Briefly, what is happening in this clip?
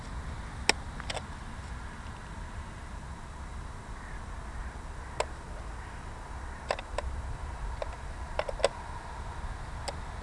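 Wind buffeting the microphone of the plane's onboard camera as it rests in the grass, a steady low rumble with scattered sharp clicks now and then.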